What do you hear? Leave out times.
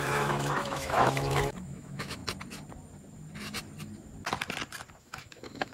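Water running from a hose and splashing over star fruit being washed.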